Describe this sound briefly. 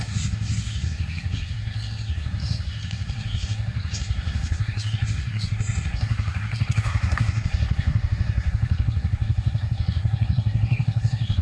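A steady low engine-like drone.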